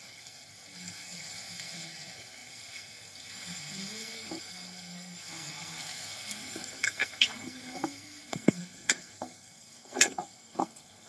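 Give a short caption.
Palm-fruit (tal) batter fritters deep-frying in hot oil over a low flame.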